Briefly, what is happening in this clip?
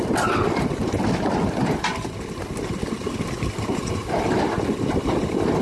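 Zebu heifers' hooves clattering and knocking on the floor of a livestock trailer as they crowd out of the rear door and jump straight down to the ground with no loading ramp, a steady rumbling clatter broken by many irregular bangs.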